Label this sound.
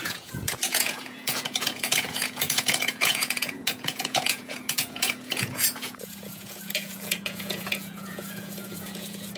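metal parts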